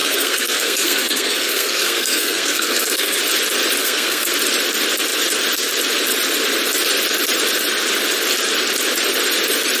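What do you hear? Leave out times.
Rain ambience track: steady rain with many small drop ticks scattered through it.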